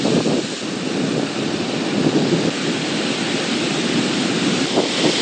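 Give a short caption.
Ocean surf breaking on a sandy beach, a steady rush of noise, with wind on the microphone.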